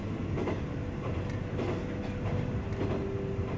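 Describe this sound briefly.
Kanto Railway KiHa 310 diesel railcar heard from inside while running, its DMH17 engine droning under the clickety-clack of the wheels over rail joints.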